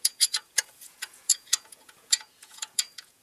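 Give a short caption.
Steel ring spanner working a bolt on a tractor's cover plate.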